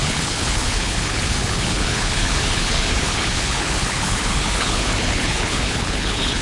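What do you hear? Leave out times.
Steady street ambience in the rain: an even wash of noise with a low rumble of traffic underneath.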